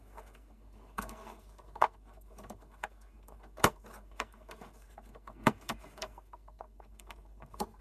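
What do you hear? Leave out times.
Plastic snap-fit clips of a Dell P2415Q monitor's bezel clicking loose as a thin plastic pry tool works around the edge.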